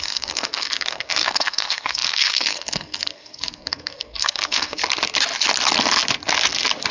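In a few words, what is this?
card pack wrapper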